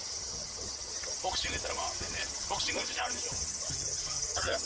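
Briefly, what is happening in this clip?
Cicadas droning steadily and high-pitched in the surrounding trees.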